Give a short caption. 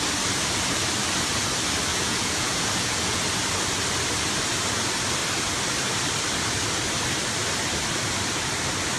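Steady rushing of a river running through the gorge below, an even hiss with no breaks.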